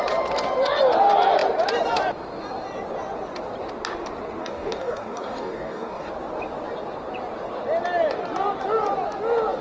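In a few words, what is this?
crowd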